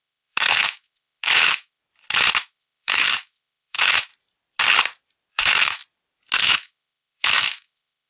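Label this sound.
salt grinder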